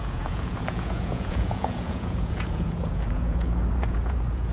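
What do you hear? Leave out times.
A car engine running close by with a steady low rumble.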